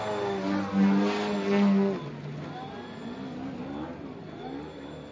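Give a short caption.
Large radio-controlled P-51 Mustang model's engine and propeller in a fly-by, the engine note sliding in pitch as it passes.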